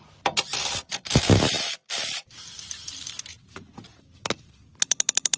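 Hand-tool work on a car's brake caliper: loud scraping and hissing bursts in the first half, then near the end a fast, even run of clicks, about a dozen a second.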